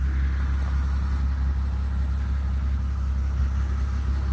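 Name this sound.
car door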